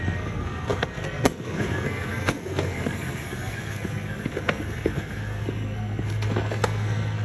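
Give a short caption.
Fireworks and firecrackers going off all around in scattered sharp cracks and bangs, while car alarms set off by them sound, beeping in two alternating tones and warbling.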